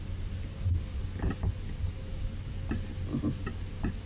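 Computer mouse clicks: about six short, sharp clicks at irregular intervals, starting about one and a half seconds in, over a faint steady hum.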